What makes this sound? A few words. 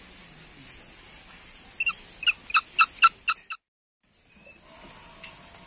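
hawk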